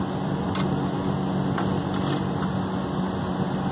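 Steady hum and rush of an electric fan, with a few faint ticks of a screwdriver on the screws of a stereo receiver's metal bottom cover.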